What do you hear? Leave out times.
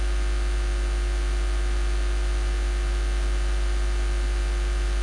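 Steady low electrical mains hum with a faint hiss underneath, unchanging throughout.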